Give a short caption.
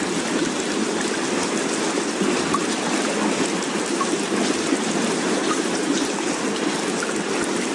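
Steady water ambience: an even rushing hiss like heavy rain or a running stream, holding one level without rising or falling.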